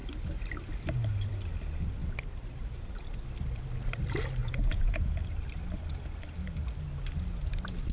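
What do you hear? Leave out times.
Muffled underwater sound of a pool picked up by an action camera held below the surface.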